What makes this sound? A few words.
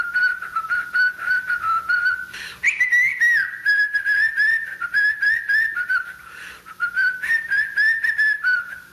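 whistling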